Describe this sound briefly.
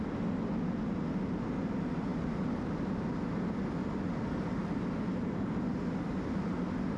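Fire ladder truck's diesel engine running steadily, a loud, even low drone that does not change.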